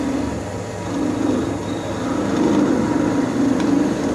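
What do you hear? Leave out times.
Wood lathe running steadily with a motor hum while a small lacewood whistle spins in its chuck.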